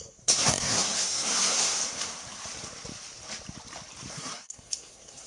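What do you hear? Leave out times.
A person in a wetsuit dropping off a rope into a deep canyon pool.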